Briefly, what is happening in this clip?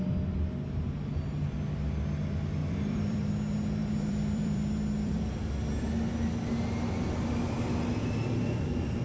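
Embraer ERJ-135's rear-mounted Rolls-Royce AE 3007 turbofan heard from the cabin seat beside it, spooling up to takeoff thrust.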